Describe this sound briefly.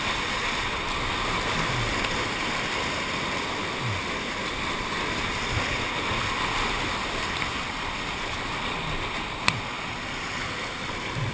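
Whitewater rapids rushing steadily around a kayak, with a few brief sharp knocks.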